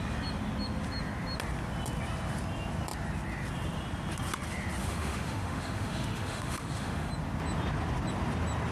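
Steady low rumble of outdoor background noise, with about six short sharp clicks at uneven intervals.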